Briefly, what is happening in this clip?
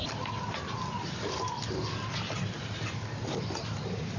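Birds calling in the background, faint pitched calls that bend up and down.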